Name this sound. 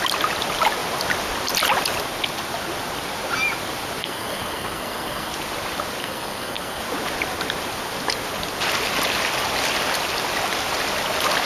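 lake waves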